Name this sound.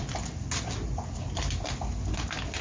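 hand tools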